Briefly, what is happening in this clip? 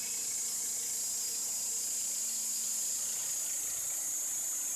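Wood-Mizer LT15 band sawmill running under its 15 hp Kohler Pro-15 petrol engine, the band blade sawing through pine with a steady high-pitched whine over the engine.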